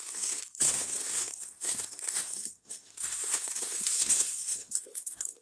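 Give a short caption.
White plastic shipping mailer and clear plastic wrapping crinkling and rustling in irregular handfuls as a purse is pulled out of them.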